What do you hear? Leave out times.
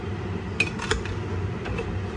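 Metal spoon clinking and scraping against a stainless steel pot while seasoned turkey pieces are turned over in it without water.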